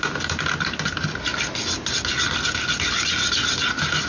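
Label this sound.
palette knife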